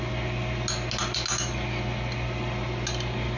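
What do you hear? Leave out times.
A metal spoon clinking and scraping against small ceramic bowls while scooping thick yogurt out.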